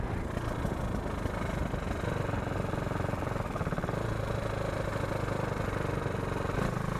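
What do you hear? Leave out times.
KTM RC sport motorcycle engine running under way, with heavy wind and road noise.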